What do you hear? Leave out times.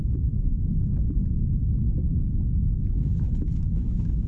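Wind buffeting the microphone: a loud, steady low rumble with a few faint ticks over it.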